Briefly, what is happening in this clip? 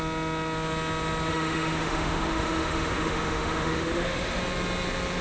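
Radio-controlled depron F-22 model jet's motor, heard from a camera riding on the model: a steady whine with wind rushing over the microphone.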